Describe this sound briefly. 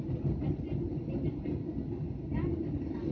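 Airliner cabin noise heard from a window seat in flight.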